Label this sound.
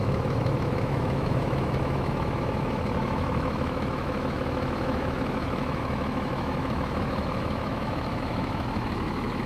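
truck engine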